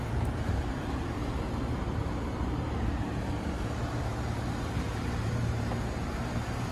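Steady urban outdoor background: a constant low hum under an even wash of noise, with no distinct events.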